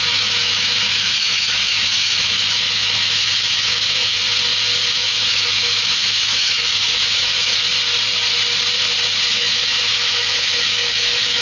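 Tractor-mounted disc pre-pruner at work: the tractor engine running with its vertical stack of spinning circular blades cutting through citrus foliage. It makes a steady mechanical noise with a constant hum and a strong hiss.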